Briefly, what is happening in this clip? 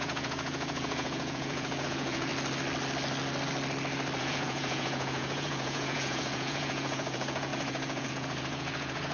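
Robinson R44 Raven II helicopter running close by, its Lycoming six-cylinder engine and main rotor making a steady, rapid beat.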